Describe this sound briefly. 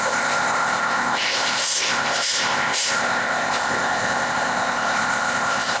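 Factory packaging machine for polystyrene natto trays running with a steady hum and repeated clacks.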